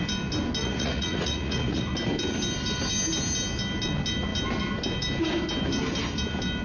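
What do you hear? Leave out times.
Freight cars rolling past at speed, mostly covered hoppers: steel wheels rumble and clack over the rail joints and the crossing.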